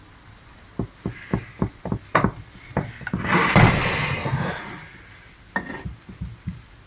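Kitchen knife scoring raw pie dough in a metal baking tray, the blade tapping against the tray in a quick run of about seven knocks, then a longer scraping stretch with one sharp knock in it, and a few more taps near the end.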